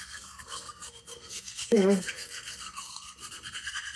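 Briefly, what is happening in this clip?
Bamboo toothbrush scrubbing teeth, a quiet, scratchy brushing sound.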